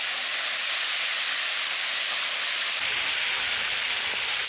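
Tilapia pieces deep-frying in a wide, shallow pan of bubbling oil: a loud, steady sizzle. A low rumble joins it about three seconds in.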